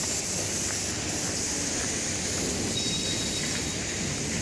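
Steady outdoor background noise, an even hiss with no distinct event, and a faint brief high tone about three seconds in.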